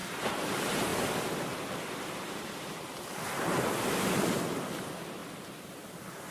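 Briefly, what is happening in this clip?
Ocean surf washing onto a sandy beach.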